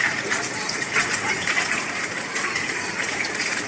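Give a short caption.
Chef's knife cutting a tomato on a wooden cutting board.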